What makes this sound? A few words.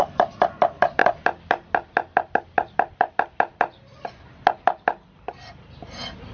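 cleaver chopping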